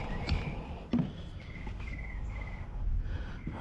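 Handling noise: a light knock and then one sharp thump about a second in, as the boot and camera are moved about. Faint bird chirps sound in the background.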